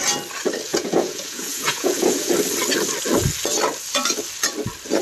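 Chopped onions sizzling in hot oil in a metal wok, stirred with a long metal spatula that scrapes and clicks against the pan many times over the steady sizzle.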